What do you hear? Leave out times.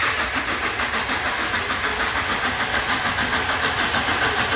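LNER A4 class three-cylinder steam locomotive approaching under steam, its quick, even beats growing steadily louder as it nears.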